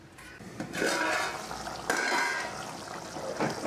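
A steel plate lid clinks against an aluminium pot as it is lifted off, about one and two seconds in, and then thick tamarind gravy (vatha kuzhambu) bubbles and spits steadily as it boils down, with a few light metal knocks near the end.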